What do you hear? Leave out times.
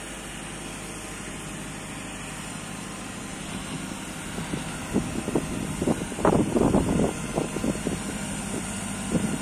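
JCB 540-140 telehandler's diesel engine running while its telescopic boom is retracted and lowered under hydraulic power.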